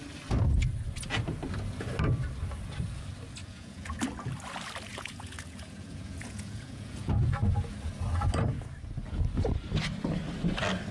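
Scattered knocks and thumps of handling on a fishing boat's deck as the live well lid is worked and a large smallmouth bass is lifted out, over a steady hiss of wind and water.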